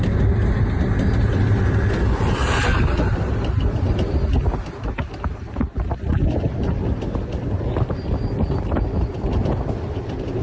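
Wind rushing past a moving vehicle and buffeting the phone's microphone, over a low road rumble. It eases briefly around the middle.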